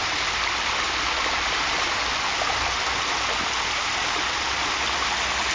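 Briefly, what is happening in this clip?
Small waterfall and stream, water rushing steadily over rocks.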